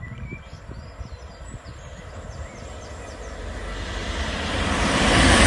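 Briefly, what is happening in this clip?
TransPennine Express Class 185 diesel multiple unit approaching and passing at speed.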